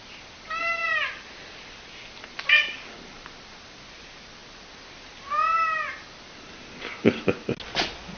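A domestic cat meowing: two drawn-out meows about five seconds apart, each rising and then falling in pitch, with a shorter call between them. A quick run of knocks near the end.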